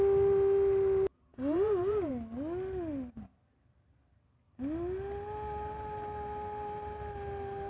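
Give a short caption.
A person making toy-engine noises with the voice.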